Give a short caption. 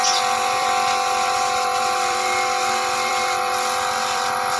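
Air compressor running steadily with a constant whine, supplying air to a spray gun used for spraying clear-coat finish.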